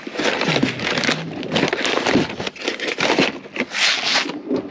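Plastic and paper food packets crinkling and rustling as hands rummage through a pantry drawer and pull out a cardboard pasta box, with a few sharp knocks among the rustling.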